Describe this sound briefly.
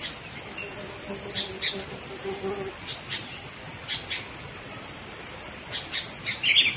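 A steady high-pitched insect chorus from the swamp forest, with a few faint clicks.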